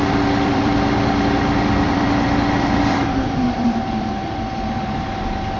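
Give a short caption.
Diesel railcar heard from inside the passenger cabin while running, over a steady low rumble.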